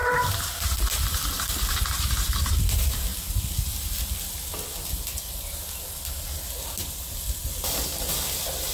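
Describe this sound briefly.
Pork souvlaki skewers sizzling over a charcoal grill, with a few sharp crackles.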